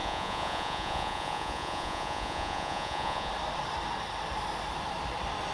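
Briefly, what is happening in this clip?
Steady, loud aircraft engine noise: a continuous rushing roar with a constant whine in it.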